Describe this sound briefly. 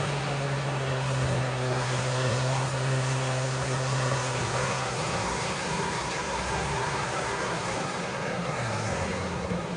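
UAZ-469 off-roader's engine running hard while the vehicle is winched out of mud. It rises to raised revs, holds, swings up and down several times.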